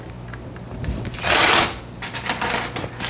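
Blue painter's tape being handled and stretched across kraft paper on a wall: faint rustling, with one louder half-second rasp of the tape a little before the middle.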